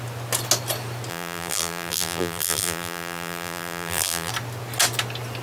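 Metal needles of a knitting machine with ribber clicking as stitches are crossed by hand with a transfer tool: a scattering of separate sharp clicks. Near the end the knitting carriage starts across the needle bed with a loud rushing clatter, the loudest sound here.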